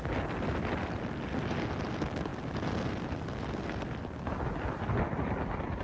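Hurricane winds blowing hard in gusts through trees, buffeting the microphone with a heavy low rumble.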